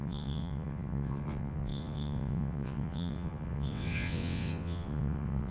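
Nybble robot cat's small servo motors whirring briefly, for under a second, as a leg joint swings to a new angle. Underneath are a faint hiss and soft, high chirps about once a second.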